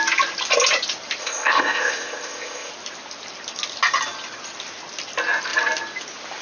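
Metal cooking pots and utensils knocking and clinking a few times, several strikes ringing briefly, with dripping and splashing water.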